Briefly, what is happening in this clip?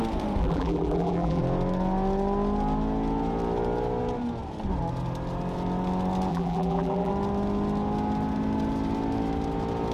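ND Mazda Miata's four-cylinder engine breathing through Hooker headers and an HKS exhaust, accelerating up through the gears.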